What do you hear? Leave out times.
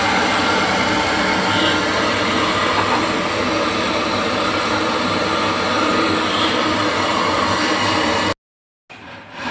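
Gas burner running with a steady rushing noise under a bare sheet-iron wok, heating it during seasoning to burn off its paint coating.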